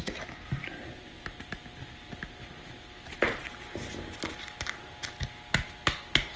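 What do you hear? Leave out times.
Handling a trading card in plastic holders: a soft plastic sleeve crinkling and a rigid plastic toploader being slid over the card.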